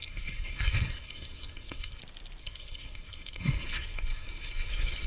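A chest-mounted action camera's own audio on a mountain bike: a steady rush of wind and rolling noise as the bike moves over a gravel track, with several knocks and thuds from the camera mount and bike, the loudest a sharp one about half a second in.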